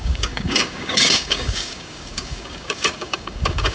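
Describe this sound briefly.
Metal clanks and clinks from a hive-weighing stand and hanging scale being set against a wooden beehive and the hive tipped back.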